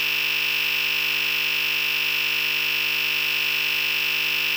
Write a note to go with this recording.
electric field captured with ElectroSluch3